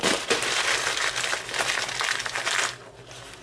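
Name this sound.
paper bag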